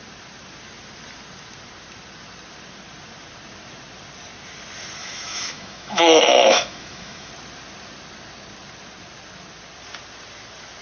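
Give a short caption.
A man gagging on a mouthful of bruised banana: a breath drawn in.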